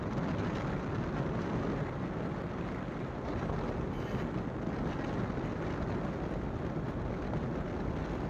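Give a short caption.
Steady rush of wind and road noise on the microphone of a motorcycle riding along, with the engine's sound buried in it.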